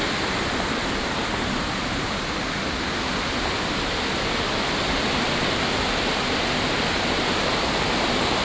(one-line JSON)
{"title": "得子口溪, Jiaoxi Township, Yilan County - Stream sound", "date": "2016-11-18 11:48:00", "description": "Stream sound\nBinaural recordings\nSony PCM D100+ Soundman OKM II", "latitude": "24.83", "longitude": "121.75", "altitude": "145", "timezone": "Asia/Taipei"}